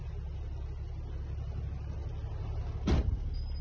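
Steady low engine and road rumble inside a moving truck's cab, with one sharp knock about three seconds in.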